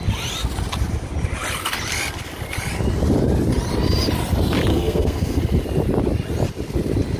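Wind buffeting the microphone, louder from about two and a half seconds in, over the faint whine of two brushless RC cars' electric motors rising and falling in pitch as they are driven in the distance.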